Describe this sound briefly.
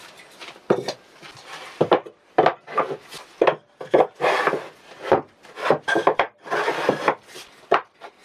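Wooden blocks and beams being slid and set down on a plywood surface: irregular knocks of wood on wood mixed with short scrapes.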